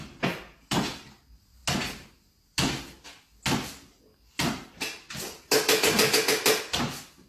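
Repeated sharp knocks and thumps, about one or two a second, with a quicker rattling run about five and a half seconds in: a small dog jumping up and landing again and again on a wooden floor.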